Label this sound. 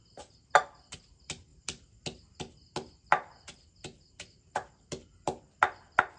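mortar and pestle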